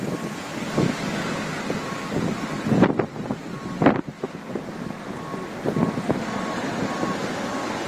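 Strong storm wind buffeting the microphone over the noise of surf, with two loud whooshes about three and four seconds in. Through it a vehicle's reversing alarm beeps steadily at one pitch.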